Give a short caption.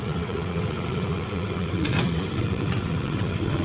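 Case 851EX backhoe loader's diesel engine running steadily while the backhoe digs, with a whine that rises in and drops out several times as the arm works. A few short knocks are heard as the bucket handles earth.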